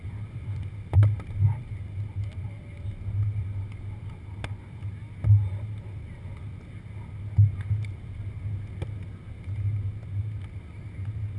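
Wind on the microphone of an action camera sitting on the sand, a steady low rumble, broken by a few sharp thumps, the loudest about a second in.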